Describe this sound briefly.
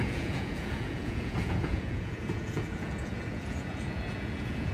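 Container freight wagons rolling past.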